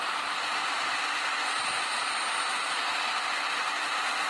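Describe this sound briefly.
Handheld electric heat gun running steadily, its fan blowing a constant rush of hot air with no change in pitch or level.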